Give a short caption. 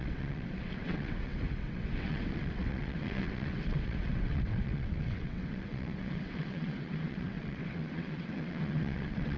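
Wind of about 20–25 knots buffeting the microphone over the rush of water along a sailing proa's hulls as it beats upwind through steep chop. A few short splashes of spray hit the boat.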